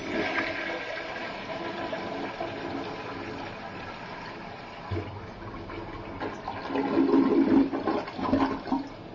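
A 1988 Crane Hymont toilet flushing: water rushes in suddenly and swirls down the bowl, loudest in a run of strong surges about six and a half to eight and a half seconds in as the bowl empties. Then it settles to a quieter steady hiss as the tank refills through its Fluidmaster fill valve.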